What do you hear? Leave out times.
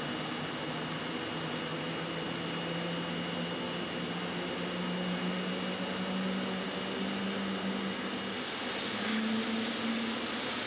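Boeing 777-300ER on the apron with its GE90-115B jet engines.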